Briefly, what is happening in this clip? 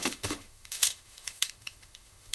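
Handling noise.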